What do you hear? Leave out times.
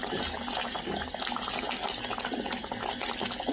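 Thick spinach purée simmering in a kadhai, faint bubbling with many small pops as a wooden spatula stirs it.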